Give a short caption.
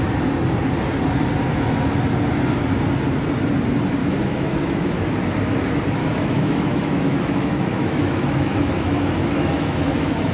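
Spray booth ventilation running.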